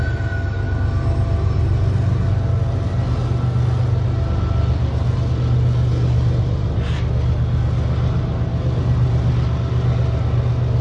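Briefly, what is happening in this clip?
Freight train rolling by with its diesel locomotive running: a steady low engine rumble, with a few brief thin wheel squeals over it.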